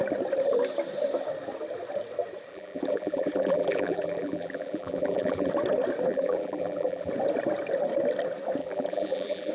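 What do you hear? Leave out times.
Muffled underwater noise from a scuba diver's breathing.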